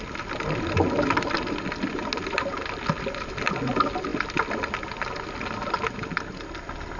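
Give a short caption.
Underwater ambience heard through a GoPro's waterproof housing: a muffled low swash of moving water, with scattered sharp clicks and crackles throughout.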